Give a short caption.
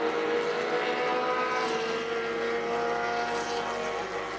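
Several 850 Promocional class race cars lapping the circuit. Their small engines run at high revs, and the engine notes overlap and shift in pitch as the cars change gear and pass by.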